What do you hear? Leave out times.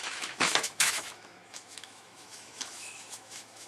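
Sheets of painted paper rustling and crinkling in irregular bursts as they are handled and leafed through.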